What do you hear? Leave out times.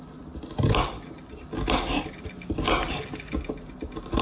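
Food preparation in a kitchen.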